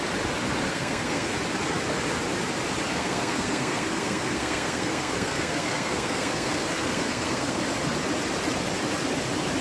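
Steady rushing noise at an even level, with no distinct events.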